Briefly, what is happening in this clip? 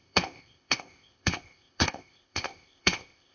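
Heavy hand hammer forging hot leaf-spring steel on an anvil.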